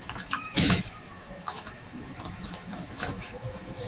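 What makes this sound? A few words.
keyboard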